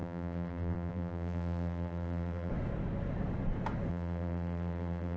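Steady low rumble of a vehicle, heard from inside the cab on a rough dirt road, with one sharp click about three seconds in.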